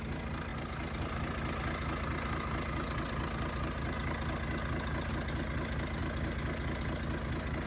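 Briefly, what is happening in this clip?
Volvo FH truck's diesel engine idling steadily, heard from beside the chassis.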